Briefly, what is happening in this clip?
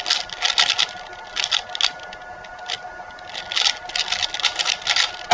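Stickerless Valk 3 speedcube being turned fast by hand: rapid runs of plastic clicks and clacks as the layers snap round.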